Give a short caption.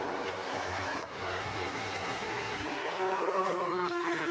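Racing motorcycle engines at high revs, the pitch climbing and falling as the bikes accelerate through the gears and brake.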